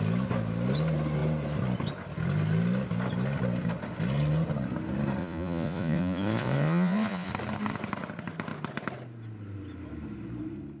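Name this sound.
4x4 engine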